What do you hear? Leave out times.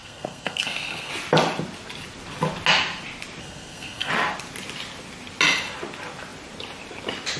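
Metal spoons and a fork clinking and scraping against ceramic plates while eating, with a handful of sharp clinks.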